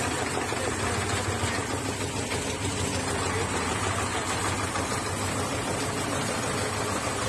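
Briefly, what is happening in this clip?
Electric chaff cutter driven by a 3 HP motor running steadily, its blades chopping green fodder as it is hand-fed in and throwing the cut fodder out the side.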